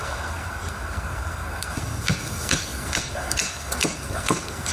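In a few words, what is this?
knocks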